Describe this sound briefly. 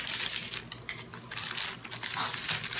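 Crinkly wax-paper wrapping rustling and crinkling as a package is handled, untied and turned over.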